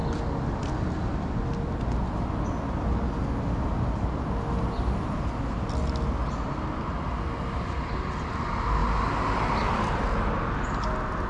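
Steady road traffic noise with a low rumble, swelling about nine seconds in as a vehicle passes.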